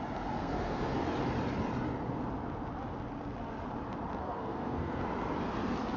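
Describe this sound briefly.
Renault T truck driving past on a rain-soaked road, its engine running under a steady hiss of tyres on wet tarmac.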